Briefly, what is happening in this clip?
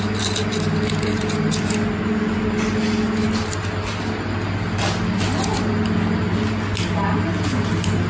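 Steady low electrical hum under faint, indistinct background voices.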